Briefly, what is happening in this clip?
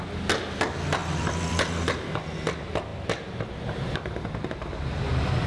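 Performance cars accelerating and revving past one after another, their engine notes rising and falling.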